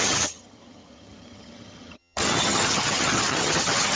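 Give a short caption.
Ultrasonic cleaning tank running: a steady hiss from the vibrating, agitated water with a faint low hum underneath.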